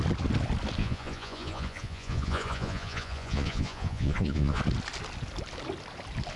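Wind buffeting the microphone in an uneven low rumble that swells and fades, over the splash and trickle of kayak paddle strokes in the water.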